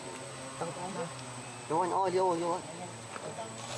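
A young macaque's quavering whimper: a short, weak call about a second in, then a louder wavering cry lasting just under a second about two seconds in.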